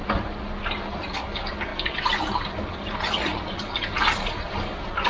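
Water sloshing and splashing in a plastic basin as hands swish and squeeze baby clothes in a fabric-softener rinse, in irregular splashes.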